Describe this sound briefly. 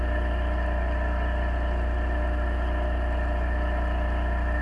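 Outboard motor of a river boat running steadily under way.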